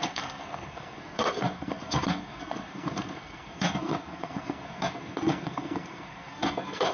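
Metal clinks and knocks on a stainless steel cooking pot full of vegetables as it is handled: a string of sharp, irregular strikes, loudest about one and a half seconds in and again about six and a half seconds in.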